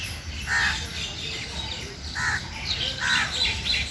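Crows cawing: several short, harsh calls spaced about a second apart, with smaller birds chirping in the second half and a low rumble underneath.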